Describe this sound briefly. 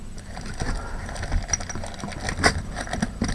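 Small hard craft embellishments ('bling') clinking and clicking as they are handled in their container: sparse, irregular light clicks, a few louder ones.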